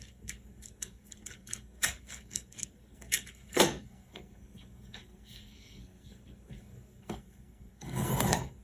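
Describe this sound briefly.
Paintbrush strokes scratching and dabbing glue over a composition book's cover on wax paper: a run of short, irregular scratchy strokes.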